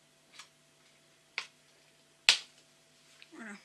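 Three sharp clicks about a second apart as scissors cut through plastic packaging, the last one the loudest, with a knock to it.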